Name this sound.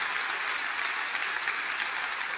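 applause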